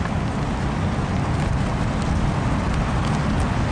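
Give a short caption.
Steady rain falling, with faint scattered drop ticks over a low, even rumble.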